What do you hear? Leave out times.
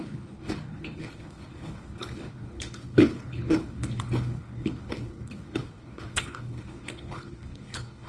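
A person chewing chunks of Black Hole eating clay in the mouth, with irregular sharp crunches among softer chewing sounds.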